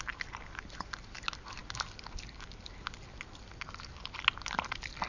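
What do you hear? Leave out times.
A maltipoo crunching dry kibble from a plastic bowl, close-miked: a steady run of crisp bites and chews.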